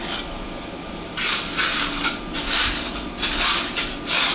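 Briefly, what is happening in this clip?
Hands rubbing and scraping gritty clay on a wooden work table, in a string of short, irregular strokes.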